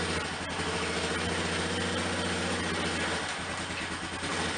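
Yamaha ATV engine running at low speed as the quad is driven forward onto lift-jack pads. The engine note eases off about three seconds in as it comes to a stop.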